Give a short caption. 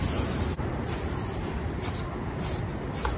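Aerosol spray-paint cans hissing as paint is sprayed onto a concrete wall.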